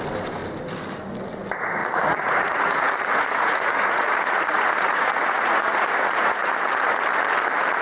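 A roomful of people applauding. The clapping starts abruptly about one and a half seconds in and then runs on steadily.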